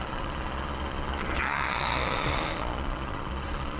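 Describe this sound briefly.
Aprilia RS 125 single-cylinder four-stroke motorcycle engine running steadily at low speed, heard from the rider's seat.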